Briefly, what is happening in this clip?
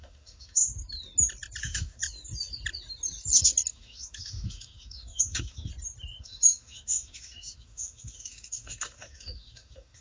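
Small birds chirping and twittering in short, scattered calls, with occasional low thumps.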